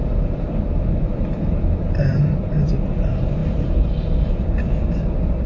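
Car idling, heard from inside the cabin as a steady low rumble with a faint steady hum. A brief low murmur of voice comes about one and a half seconds in.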